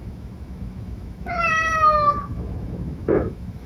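A domestic cat meows once, a single call about a second long that falls slightly in pitch. About a second after the meow comes a brief, short sound.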